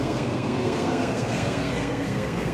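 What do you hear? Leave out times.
A pack of V8 modified race cars running at racing speed, several engines heard together, their pitch rising and falling as the cars go round the oval.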